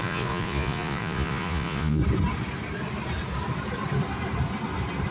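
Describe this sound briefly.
Steady running noise in the cabin of a Maruti Suzuki WagonR with the engine on and the air conditioning running after an AC refrigerant gas recharge.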